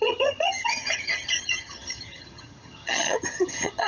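A person laughing: a quick run of short giggles, then louder, longer laughter a little over two and a half seconds in.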